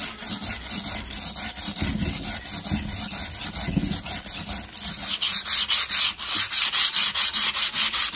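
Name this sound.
sandpaper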